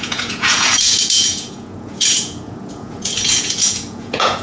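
Metal measuring spoons on a ring clinking, and dry crushed red pepper flakes shaken from a spice jar into a spoon in a few short rattling shakes. A sharp click at the start and another near the end.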